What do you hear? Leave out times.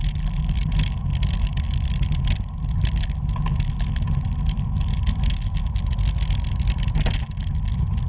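Steady low rumble of wind buffeting a bicycle-mounted camera's microphone at riding speed, with a flickering hiss of road noise above it.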